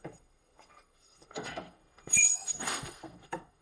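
A radiator and its steel support frame being manoeuvred into place by hand: scattered scrapes and knocks, then a sharp metallic clank that rings briefly a little over two seconds in, the loudest sound, followed by a short rattle.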